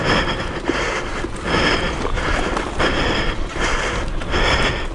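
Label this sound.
breathing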